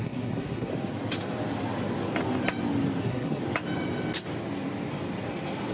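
Cut steel plates clinking and knocking a few times as they are set onto a welded steel frame, one with a brief metallic ring, over a steady background rumble.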